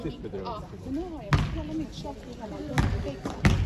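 A basketball bouncing three times on the sports hall floor, unevenly spaced, each bounce a heavy thud with a short echo from the hall.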